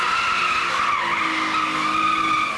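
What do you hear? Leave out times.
Car tyres squealing on asphalt as a car drifts.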